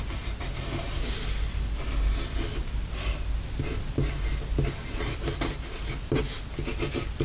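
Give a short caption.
Pencil scratching on paper as a word is written by hand, in faint, irregular strokes.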